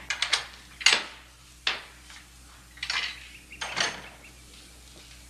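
Footsteps on wooden boards: a handful of heavy, uneven steps with knocks and a few sharp clicks about half a second in, stopping near the end.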